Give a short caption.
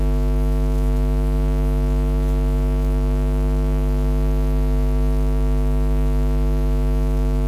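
Steady electrical mains hum, a low buzz with many overtones that never changes in level.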